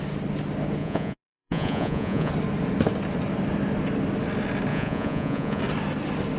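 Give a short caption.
Opel Astra H's plastic front grille being handled, with scattered clicks and knocks of plastic, over a steady machine hum.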